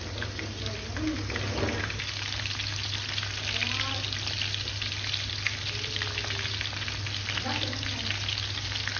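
Oil sizzling and crackling steadily in a frying pan as two whole split rats coated in lemongrass and chili fry, over a steady low hum.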